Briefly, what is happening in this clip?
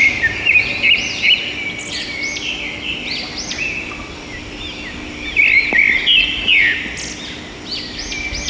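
Birds chirping in quick, repeated arching notes throughout, over the faint sizzle of lentil fritters frying in mustard oil in a kadai.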